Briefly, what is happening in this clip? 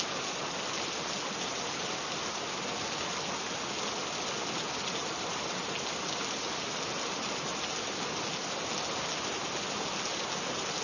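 Steady rain falling, an even hiss of drops with a fine patter that stays unchanged throughout.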